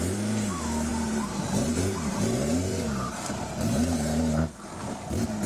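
Off-road buggy's engine revving up and down in repeated throttle surges as it climbs a steep dirt bank under load, with a brief drop in revs about four and a half seconds in.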